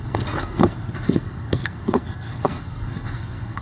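Short wooden knocks and clicks as pine boards are handled and set against each other on a plywood worktable, about half a dozen scattered through the first three seconds, the loudest just after two seconds.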